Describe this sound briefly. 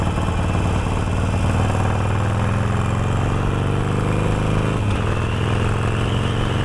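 Cruiser motorcycle engine running under way, heard from the rider's seat with wind rushing over the microphone.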